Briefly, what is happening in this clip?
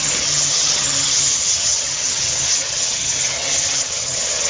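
Super Stock pulling tractor's turbocharged diesel engine running at full power, hauling the weight sled.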